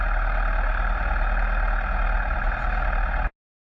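Steady engine and wind noise from an onboard camera on a vehicle at speed on a race track, cutting off abruptly about three and a half seconds in.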